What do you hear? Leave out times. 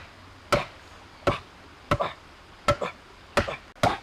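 A bamboo stake being driven into the ground by repeated blows from a length of bamboo used as a mallet.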